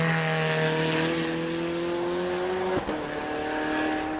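Zenvo TSR-S's twin-supercharged V8 accelerating past and pulling away, its note rising steadily, then dropping sharply at an upshift about three seconds in.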